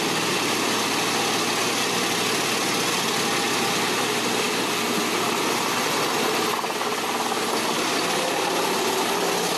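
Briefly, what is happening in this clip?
Large industrial wood chipper running steadily under load: a continuous engine drone mixed with the noise of spiked rollers shredding logs into chips.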